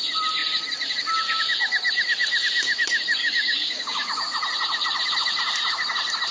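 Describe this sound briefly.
Night insects, crickets, chirping in fast pulsed trills, several overlapping at different pitches, with a few sharp clicks.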